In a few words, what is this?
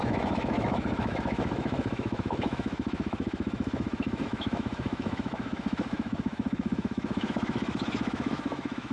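motorcycle engine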